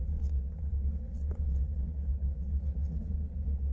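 Steady low rumble of wind and road noise on a camera mounted on a moving vehicle climbing the road.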